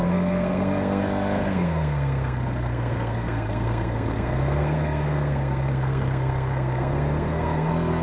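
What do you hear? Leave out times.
ATV engine running while the quad is ridden.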